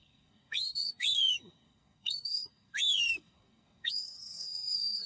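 A sheepdog handler's whistled commands to a working dog. There are two short phrases, each a rising note followed by a quick rise-and-fall, and then one long held high note that dips slightly as it ends.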